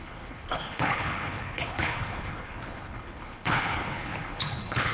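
Volleyballs being struck and bouncing on a hardwood gym floor: about seven sharp slaps, each followed by the echo of the large hall. The loudest comes nearly four seconds in.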